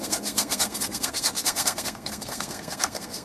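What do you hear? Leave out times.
Paintbrush scrubbing oil paint onto paper in rapid short strokes, a faint dry scratching.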